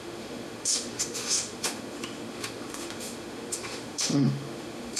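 Snow crab leg shells cracking and clicking as they are broken apart by hand, several sharp clicks in the first two seconds, with the meat sucked from the shell. A brief hum of the voice comes about four seconds in.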